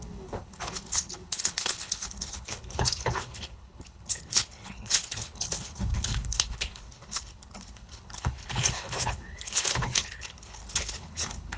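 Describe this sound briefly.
Dry, papery garlic skins crinkling and tearing as cloves are peeled by hand, a run of small irregular crackles.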